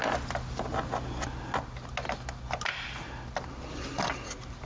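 Plastic tool holders and pliers being handled and fitted on a toolbox drawer's peg board: irregular light clicks and clacks.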